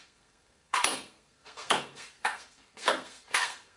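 Table tennis rally: a ping-pong ball clicking off paddles and the table top, about seven sharp hits at roughly two a second.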